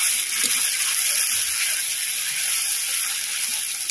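Spice paste of onion, tomato and ginger-chilli sizzling steadily in hot mustard oil in a kadai (wok), a splash of water just added so the masala doesn't burn. A spatula stirs and scrapes the pan now and then.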